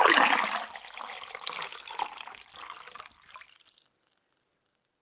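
Liquid pouring and splashing, strongest in the first second, then thinning into smaller trickles and fading out about four seconds in.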